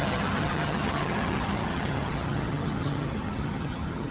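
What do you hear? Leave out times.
Street ambience.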